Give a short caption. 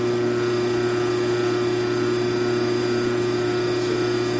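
Steady electrical hum of a Phase-O-Matic CNC rotary phase converter running to power the mill, a loud, even drone with a few fixed tones.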